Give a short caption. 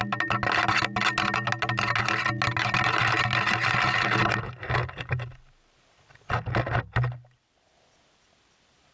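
A steady low motor hum mixed with fast clicking, heard through an underwater camera housing.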